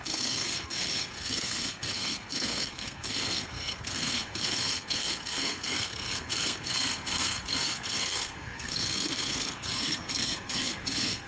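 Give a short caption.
Lathe chisel cutting into a spinning wooden blank: a rasping scrape that comes in quick regular pulses. It breaks off briefly a few times as the tool leaves the wood.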